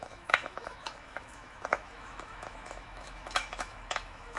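Light clicks and taps of a spoon against a small glass dish as chopped garlic is scraped out into a bowl, with a few sharper clinks among them.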